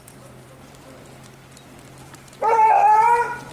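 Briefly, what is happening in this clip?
Rabbit-hunting hound giving voice while working the rabbit's scent: two short yelps.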